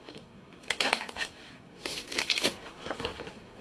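Plastic packaging tape being torn and peeled off a cardboard parcel: crinkling and crackling, loudest in two spells, about a second in and again around two and a half seconds in.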